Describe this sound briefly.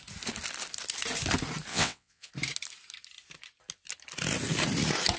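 Cardboard flaps rustling and scraping as a shipping box is opened, a short quiet spell.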